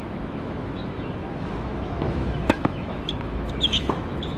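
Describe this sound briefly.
Tennis balls being struck by rackets and bouncing on the court: a handful of sharp pops.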